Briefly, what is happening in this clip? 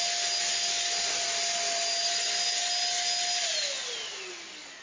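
Deerma DX700 corded stick vacuum cleaner running at full suction on a mattress, a steady whine over a rush of air.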